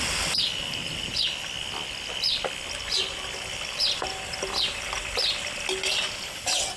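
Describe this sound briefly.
Diced potatoes frying in hot oil in an aluminium wok.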